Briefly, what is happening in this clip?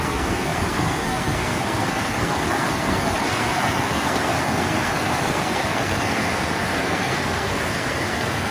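A stream running over rocks: a steady, even rushing of water.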